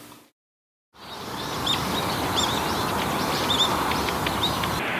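After a moment of silence, steady outdoor background noise comes in with small birds chirping repeatedly in short, high calls.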